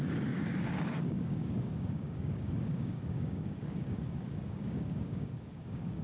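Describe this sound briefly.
Steady low rumble of a car driving, mixing road noise with wind buffeting the microphone.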